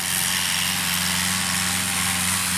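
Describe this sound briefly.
Kubota tractor's diesel engine running steadily under load as it drives a rotary tiller through the soil.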